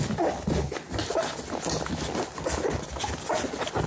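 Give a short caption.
American Staffordshire Terrier puppies nursing: a steady patter of wet suckling and smacking clicks with many short squeaks and whimpers as they jostle for the mother's teats.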